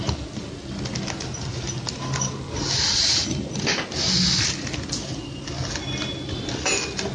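Plastic koodai wire rustling and scraping as it is threaded and pulled through a woven plastic basket, with scattered small clicks, two longer swishes about two and a half and four seconds in, and a sharp click near the end.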